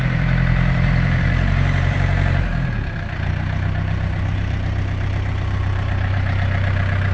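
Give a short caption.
John Deere 4600 compact tractor's three-cylinder diesel engine running as the tractor drives and works its front loader, the engine note shifting up and down several times.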